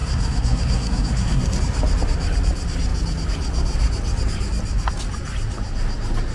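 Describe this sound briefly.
A motor vehicle passes and fades away, leaving a steady low engine hum from traffic, with a faint high buzz and a few light ticks over it.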